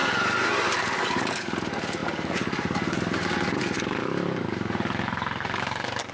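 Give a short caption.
Dirt bike engines on a motocross track, revving up and falling back over and over as the riders go round.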